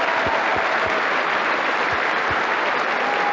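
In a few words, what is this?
audience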